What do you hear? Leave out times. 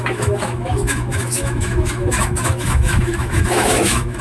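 Plastic wrapping crinkling and a cardboard box being handled during unpacking: irregular rustles, scrapes and light taps, over a steady low hum.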